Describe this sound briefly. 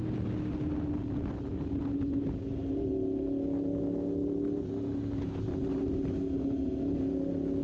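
Yamaha R1 60th Anniversary's crossplane inline-four, through an Austin Racing exhaust, heard from the rider's seat while under way.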